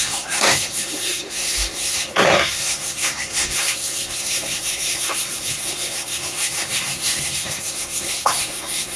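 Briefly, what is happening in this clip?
A whiteboard eraser rubbing across a whiteboard, faint and scratchy, with a few light knocks.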